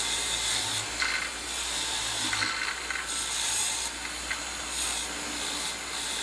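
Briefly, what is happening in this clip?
Bench grinder motor running with a brass wire wheel, scratching unevenly as small brass-plated metal plates are pressed against it to strip the flaking plating.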